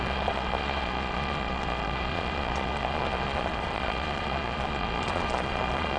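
Steady whirring hum of the Curiosity rover's drive motors as it drives, with several high whining tones and a few faint crackles from the wheels.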